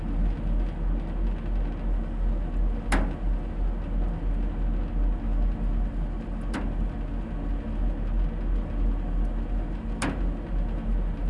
Woodbridge, UK - agricultural hose reel irrigation system
water stressed irrigation of potatoes in Suffolk using agricultural hose reel computer programmable system pumping water via leaky hose connection points.
Marantz PMD620